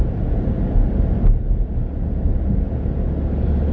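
Inside a moving car's cabin: steady low road and engine rumble while driving.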